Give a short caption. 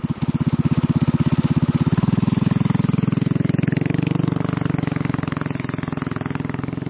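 Predator 212cc single-cylinder four-stroke engine of a Doodlebug mini bike running.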